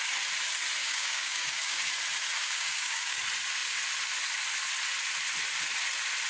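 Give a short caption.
Leafy greens (saag) frying in hot oil with onion and garlic in an iron wok.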